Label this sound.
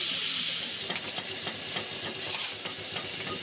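stationary engine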